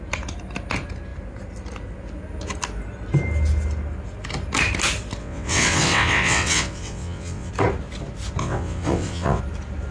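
A deck of tarot cards being handled and shuffled by hand on a table: scattered light card taps, a soft thump about three seconds in, and a quick run of flicking, slapping card sounds from about four and a half to six and a half seconds in.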